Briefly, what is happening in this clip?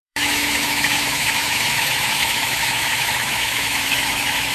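Water streaming down a pure copper rain chain of flared cup links, splashing steadily through the cups.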